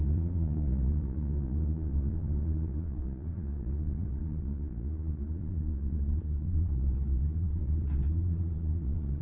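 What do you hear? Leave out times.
Steady low rumble of a car's engine and tyre road noise heard from inside the cabin while driving, swelling and easing a little, with a few faint clicks.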